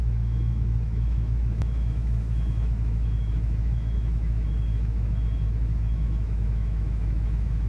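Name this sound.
engine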